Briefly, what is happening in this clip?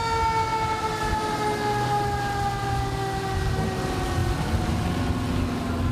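Fire engine's siren rising briefly.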